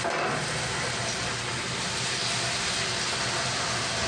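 Raw chicken breast pieces frying in hot oil in a skillet, a steady sizzle, with a short louder burst of sizzle just after the start as a piece goes into the pan.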